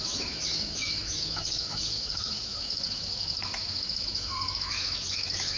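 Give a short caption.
Insects drone steadily at a high pitch. Over the drone come several bursts of rapid, repeated bird chirps.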